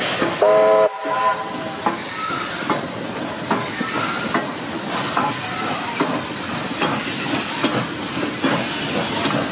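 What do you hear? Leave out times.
NSW AD60 class Beyer-Garratt steam locomotive 6029 working past close by, with a steady hiss of steam, regular exhaust beats and clanking of the running gear.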